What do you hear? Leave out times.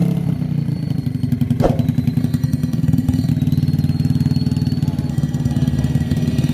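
Bored-up Yamaha Vega R four-stroke single, fitted with a 53 mm FIM piston and a 28 mm PWK carburettor on a 110 main jet and 38 pilot jet, idling steadily after starting.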